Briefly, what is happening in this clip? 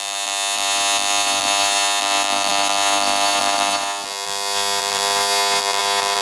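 Electric engraving pen buzzing as its tip scribes detail into the steel of an axe head.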